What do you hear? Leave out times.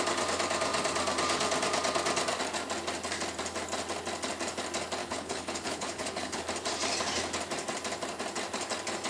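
CNY E900 computerised embroidery machine stitching steadily, a fast even clatter of the needle going up and down as the hoop steps the fabric, running smoothly with no thread breaks after its repair.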